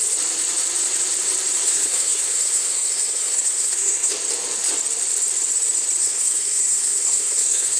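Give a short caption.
Small electric motors and metal gearing of a Meccano model potato harvester and tractor running: a steady high whine with mechanical rattling, and a lower motor hum that switches on and off several times.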